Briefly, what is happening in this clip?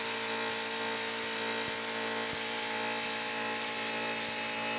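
Hopper spray gun hissing steadily as compressed air at about 90 psi blows textured stone-finish paint onto a wall, over the steady hum of a small 25-litre air compressor running.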